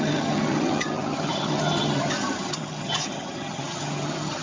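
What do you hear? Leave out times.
Food sizzling steadily on a hot street-food griddle, with a few sharp clicks and taps against the cooking surface.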